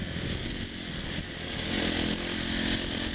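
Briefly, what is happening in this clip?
Dirt bike engine heard up close from the bike itself, its revs rising and falling again and again as the rider works the throttle along a dirt track.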